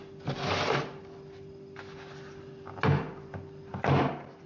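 Hands handling a Kincrome plastic screwdriver-set case, then its two plastic latches snapping open: two sharp clicks about a second apart.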